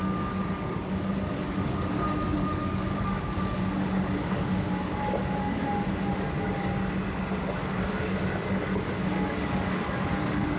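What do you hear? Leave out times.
Comeng electric suburban train passing on the rail line, with the rumble of wheels on track under a whining traction-motor hum.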